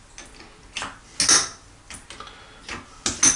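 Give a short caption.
Casino chips clacking against each other and onto the felt of a craps table as a winning bet is paid out: a series of sharp separate clicks.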